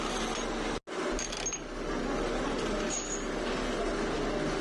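Metal clinks and taps from handling a steel bar and chuck key at a lathe's four-jaw chuck, a few sharp clicks with a short high ring, over a steady workshop noise that drops out briefly about a second in.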